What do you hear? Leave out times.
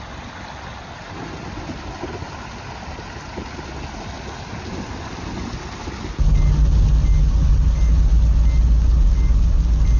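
A vehicle running along a flooded road.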